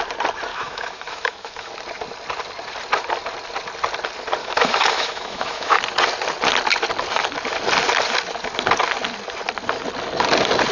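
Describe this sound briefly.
Mountain bike riding down a rough dirt forest trail: the bike rattles and clatters over roots and stones, with tyre noise and wind.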